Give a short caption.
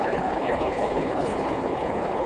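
Bucharest metro train running, heard from inside the passenger car.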